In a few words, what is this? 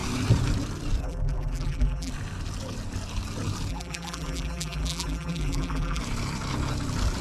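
water hose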